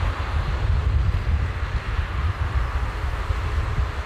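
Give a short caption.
Boeing 737 MAX 8's CFM LEAP-1B jet engines running at taxi power, a steady jet whine over a low rumble.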